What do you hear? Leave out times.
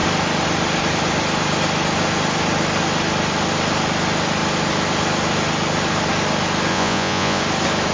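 2000 Lexus RX 300's 3.0 L V6 idling steadily, heard at the tailpipes through an aftermarket Delta dual exhaust that keeps the factory resonator. The engine has been running only a minute or two since start-up.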